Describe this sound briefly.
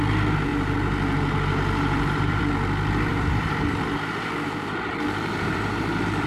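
Kubota M6040SU tractor's diesel engine running steadily.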